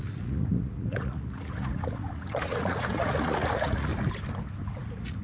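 A steady low engine hum, with a rush of noise that starts with a sharp click about two and a half seconds in and lasts over a second.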